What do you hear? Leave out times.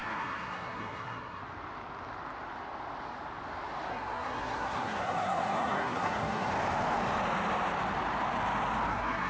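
Jet engine noise from an Icelandair Boeing 757 taxiing.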